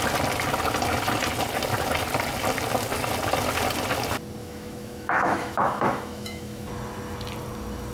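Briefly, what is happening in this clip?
Ramen noodles boiling in a stainless steel saucepan.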